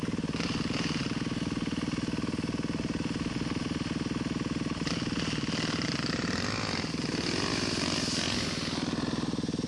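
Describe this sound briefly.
Yamaha WR450F dirt bike's single-cylinder four-stroke engine running on the move, its note rising and falling with the throttle.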